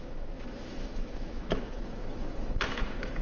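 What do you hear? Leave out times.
Metal latches and lid of a hard flight case clicking and knocking as it is unlatched and opened: about five separate sharp clicks over a steady background noise.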